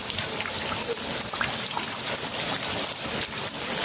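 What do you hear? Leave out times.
Heavy rain falling steadily on a concrete slab and on pooled floodwater, an even hiss of many drops.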